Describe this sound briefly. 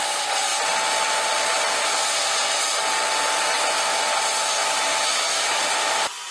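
Angle grinder with a cut-off wheel cutting through a steel bar: a loud, steady grinding hiss that shifts a few times as the wheel bites and eases.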